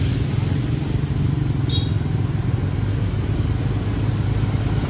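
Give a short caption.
Motorbike engine running steadily under the rider at low town speed.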